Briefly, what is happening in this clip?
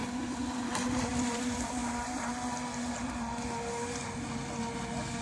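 Electric brushless inrunner motor of a radio-controlled fibreglass V-hull speedboat whining as the boat runs across the water.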